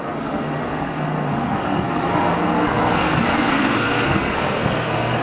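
A bus driving past close by: engine and tyre noise grow steadily louder and peak about two and a half to four and a half seconds in as it passes.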